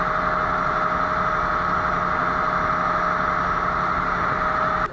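Fishing trawler's engine running steadily, heard in the wheelhouse as a constant drone with a steady high whine. It cuts off suddenly near the end.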